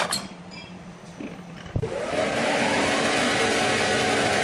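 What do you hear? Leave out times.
A few knocks and clanks.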